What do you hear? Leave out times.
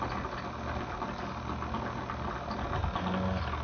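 Steady low mechanical hum of an aquarium pump running, with a faint wash of noise over it.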